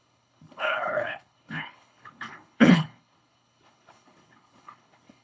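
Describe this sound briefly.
Scattered handling clicks and knocks.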